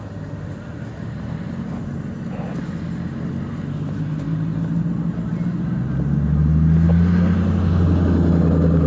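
A motor vehicle engine running with a steady low hum that grows louder from about five and a half seconds in and eases off just before the end.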